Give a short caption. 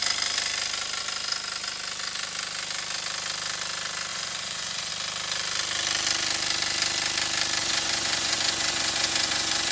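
Air-cooled single-cylinder Yanmar diesel engine on a small 1.5 kW generator, running steadily with a hard diesel knock just after being pull-started, already warm from earlier running.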